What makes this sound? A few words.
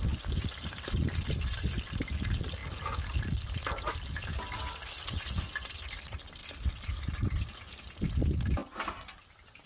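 frying fish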